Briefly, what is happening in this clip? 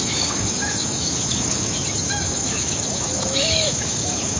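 Steady high-pitched insect chorus, with a few faint short chirps and calls over it.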